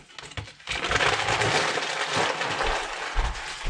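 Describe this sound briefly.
Dry rolled oats poured from a plastic bag into a plastic tub on a kitchen scale.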